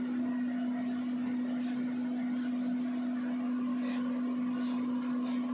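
AERIS 10 HP oil-lubricated rotary screw air compressor running, its electric motor and twin-screw air end giving a loud, steady hum on one even pitch over a spread of machine noise.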